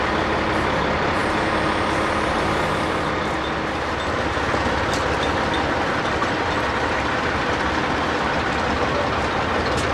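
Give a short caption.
Heavy diesel tractor-trailer engine.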